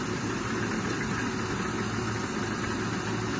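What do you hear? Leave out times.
Caterpillar D5R2 XL bulldozer diesel engines running steadily as the dozers work dirt.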